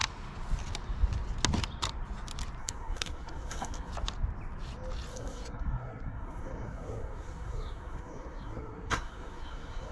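Wind noise on the microphone, with sharp clicks and crackles of handling over the first few seconds and one louder click near the end. From about halfway, a low bird call repeats in short notes.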